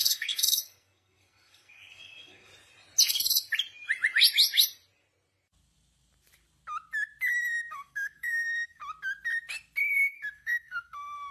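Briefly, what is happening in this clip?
White-rumped shama singing: three bursts of fast, very high-pitched trilled phrases.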